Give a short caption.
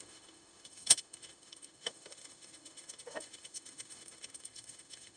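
Small metal assembly hardware (bolts, washers and threaded inserts) clinking and jangling as it is handled, with scattered sharp knocks of hardwood workbench parts.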